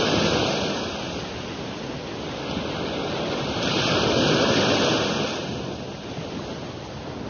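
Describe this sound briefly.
Small waves breaking on a sandy beach and washing up the shore.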